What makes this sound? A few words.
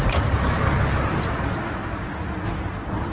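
clicks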